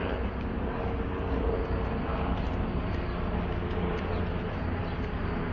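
Steady low outdoor background rumble, with a faint hum between about a half and one and a half seconds in.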